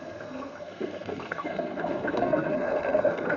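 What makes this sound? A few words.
scuba regulator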